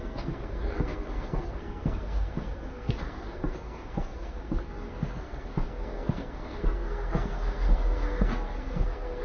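Footsteps of a person walking, short soft knocks about two a second, over a steady low rumble of street background that grows a little louder near the end.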